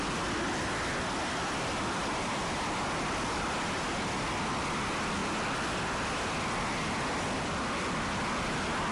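SEPECAT Jaguar jets taxiing, their twin Adour turbofan engines giving a loud, steady jet roar and hiss with a higher band in it that slowly wavers in pitch.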